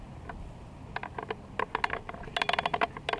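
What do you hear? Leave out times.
Quick, irregular clicking and clacking of hard objects knocking together, in two busy clusters.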